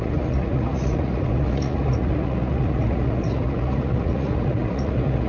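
Soft slurping as a mouthful of fried rice vermicelli is sucked in from chopsticks, then quiet chewing, over a steady low hum.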